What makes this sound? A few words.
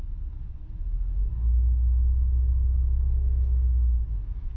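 traffic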